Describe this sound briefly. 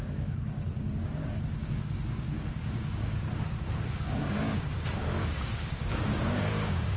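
ATV engine running as the four-wheeler drives through a muddy creek.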